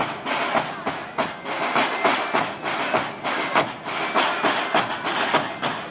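A Portuguese bombos band (Zés Pereiras) playing large rope-tensioned bass drums and smaller snare drums together with sticks, in a steady, fast, driving beat.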